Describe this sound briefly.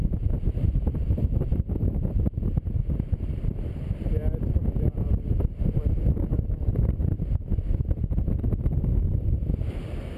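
Wind rushing over the microphone of a harness-mounted camera in paraglider flight.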